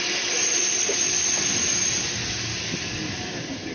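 Steam hissing from a standing Chinese QJ 2-10-2 steam locomotive (Iowa Interstate No. 6988), slowly dying away, with a thin high whine running through it from about half a second to two seconds in.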